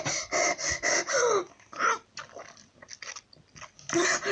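A boy's quick, breathy gasps and whimpers, about three a second, through an open mouth holding six sour lemon candies, a reaction to their sourness. Then small wet mouth clicks as he works the candies, and another breathy outburst near the end.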